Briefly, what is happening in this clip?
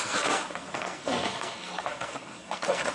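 Cardboard and plastic toy packaging being handled and pulled open: irregular crinkling, rustling and scraping, with sharp little clicks and crackles.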